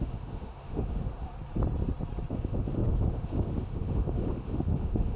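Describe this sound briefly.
Wind buffeting a bicycle-mounted camera's microphone while riding.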